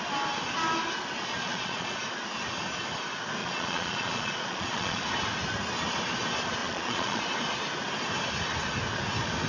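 Kochuveli–Mangalore Antyodaya superfast express passenger coaches passing at high speed close by: a loud, steady rush and rumble of wheels on the rails, easing slightly near the end as the last coach goes by.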